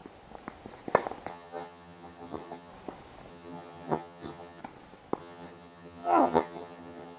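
Tennis ball struck by rackets and bouncing on a hard court during a rally: sharp pocks every second or so. A short squeal, such as a shoe on the court, about six seconds in.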